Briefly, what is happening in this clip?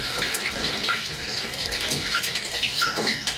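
Hot iron wok being rinsed with water, hissing and splashing, with a metal ladle scraping and knocking against the pan.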